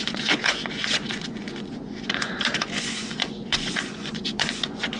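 Sheet of paper being folded and creased by hand into a paper airplane: irregular crinkles, short rustles and light crackles as the folds are pressed down.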